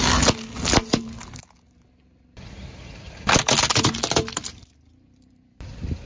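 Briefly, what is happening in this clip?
Car tyre rolling over and crushing a series of small objects on asphalt.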